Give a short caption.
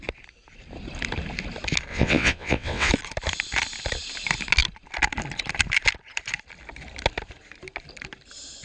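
Scuba diver breathing through a regulator underwater.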